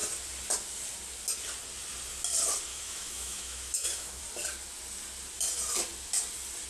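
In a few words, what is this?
frying food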